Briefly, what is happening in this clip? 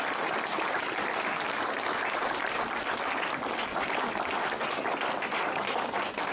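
Small audience applauding, many hands clapping in a steady patter.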